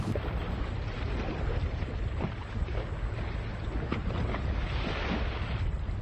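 Low, steady rumble of a boat's motor running, with wind buffeting the microphone.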